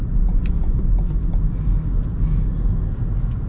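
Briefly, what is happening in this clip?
A Toyota Corolla 1.8 Hybrid driving, with a steady low road and tyre rumble and occasional light clicks.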